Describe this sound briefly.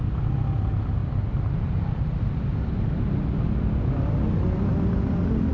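Riding a motorbike in town traffic: the bike's engine running under a steady, heavy rumble of wind and road noise on the microphone.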